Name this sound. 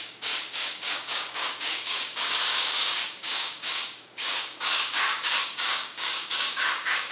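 spray can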